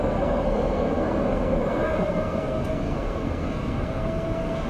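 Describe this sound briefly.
Tokyo Metro 02 series subway car running on the Marunouchi Line, heard from inside the car.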